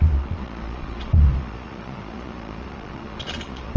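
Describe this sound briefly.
Light metal clicks and dull knocks at irregular intervals as a hand tool tightens the spring-loaded bolts on a paramotor exhaust joint and the pipe shifts on the workbench.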